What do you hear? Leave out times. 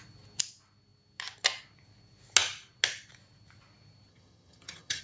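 A run of about eight sharp plastic clicks and snaps, irregularly spaced: small lipsticks being capped and a plastic lipstick case being handled and snapped shut.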